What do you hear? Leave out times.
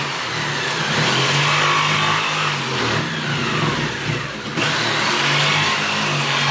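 Corded Ryobi jigsaw cutting through plywood: the motor runs hard with the blade chattering through the wood.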